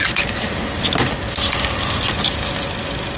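A few light, sharp clicks and taps of hand tools handled on a workbench, as a marker is set down and a rotary leather hole punch is picked up.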